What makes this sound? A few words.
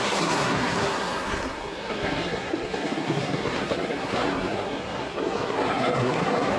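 ocean waves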